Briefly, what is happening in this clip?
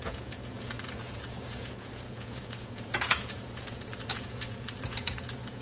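Fried rice frying in a pan: a steady faint sizzle with scattered sharp crackles and pops.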